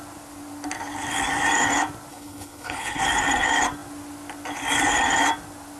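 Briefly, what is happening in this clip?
A hand file rasping against a rusty steel bolt spinning in a wood lathe, in five strokes.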